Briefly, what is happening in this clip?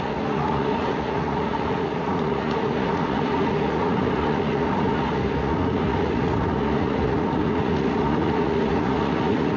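Steady rolling noise of a Surly Bridge Club bicycle on the move: a constant rumble with a steady hum running through it, as the tyres roll on pavement.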